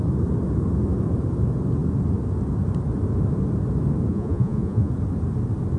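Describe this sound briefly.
Steady low rumbling outdoor background noise, with no clear single source.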